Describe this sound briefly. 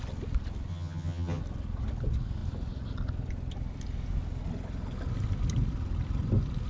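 Steady low rumble of wind on the microphone and water lapping against the hull of a small boat at sea, with a few scattered sharp clicks and knocks.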